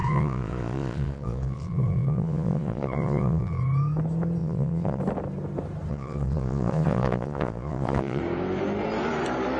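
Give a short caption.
A car engine revving up and down over and over.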